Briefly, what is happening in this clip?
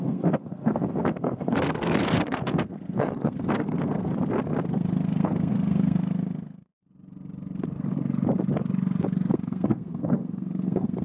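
Wind buffeting the microphone in a snowstorm.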